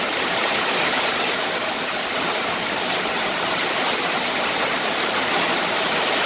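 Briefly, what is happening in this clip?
Heavy rain falling steadily, with a few sharp ticks of drops over the even hiss of the downpour.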